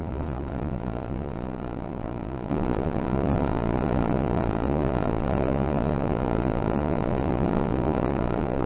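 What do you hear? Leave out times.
A semi truck's diesel engine and tyre noise heard from inside the cab at highway speed.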